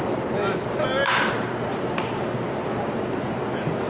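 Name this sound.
catcher's mitt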